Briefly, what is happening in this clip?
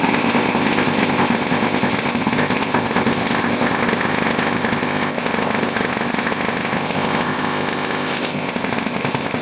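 OS FS-120 Surpass III four-stroke glow engine, fitted with new bearings, running steadily in an RC model aeroplane.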